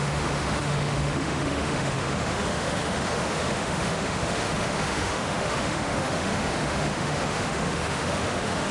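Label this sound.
flood water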